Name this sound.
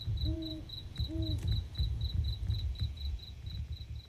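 cricket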